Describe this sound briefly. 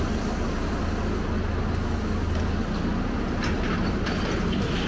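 Hyundai crawler excavator's diesel engine working under hydraulic load, a steady low drone that swells and eases as the machine moves.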